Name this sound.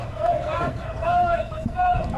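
voices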